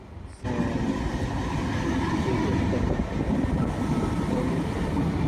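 Stainless-steel passenger train carriages running past close to the platform, a steady rumble of wheels on the rails with scattered clicks, starting suddenly a little over half a second in.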